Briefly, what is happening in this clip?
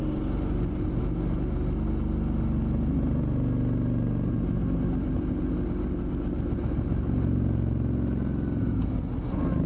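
Suzuki V-Strom 650's V-twin engine running under way. Its pitch rises and falls repeatedly as engine speed changes.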